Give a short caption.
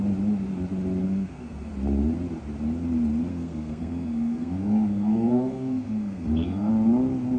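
Maruti Suzuki Gypsy 4x4 engine revving up and down repeatedly under load as it pulls through a river crossing.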